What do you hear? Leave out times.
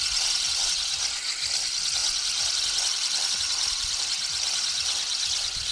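Spinning fishing reel being wound, its gears ticking rapidly and evenly as line is retrieved.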